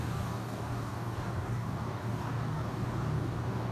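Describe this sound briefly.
Vehicle engines running steadily, with a low hum under a constant hiss.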